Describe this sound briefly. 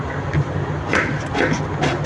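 Kitchen knife slicing a tomato on a wooden cutting board: irregular taps and knocks of the blade against the board, three much louder than the rest, over a steady low hum.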